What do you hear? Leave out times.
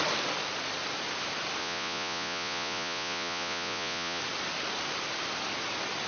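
Rushing water of a creek and small cascading waterfall running high after days of rain.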